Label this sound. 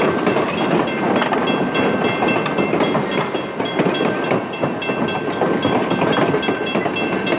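train cars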